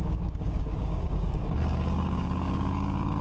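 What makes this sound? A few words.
car engine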